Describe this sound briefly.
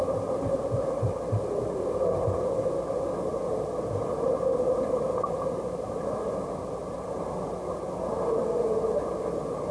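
Muffled underwater sound of a swimming pool picked up by a submerged camera.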